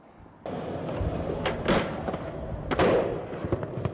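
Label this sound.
skateboard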